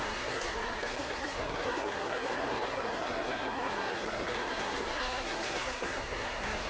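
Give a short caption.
Freight cars of a long train, covered hoppers and tank cars, rolling steadily past close by: a continuous noise of steel wheels running on the rails.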